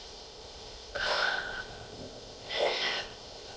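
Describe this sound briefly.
A person breathing hard, faint.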